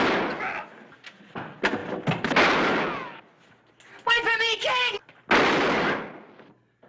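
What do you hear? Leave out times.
A scuffle: a series of loud crashes and blows.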